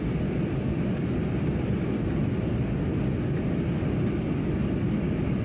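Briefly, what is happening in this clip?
Steady engine and airflow noise inside the cabin of a twin-engine regional jet climbing after takeoff, deep and even throughout.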